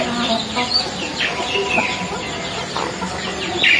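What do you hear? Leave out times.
Chickens clucking: a few short, scattered calls over a quiet yard background.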